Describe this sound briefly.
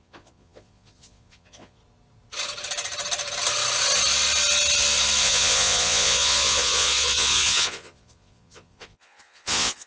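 Workshop power tools.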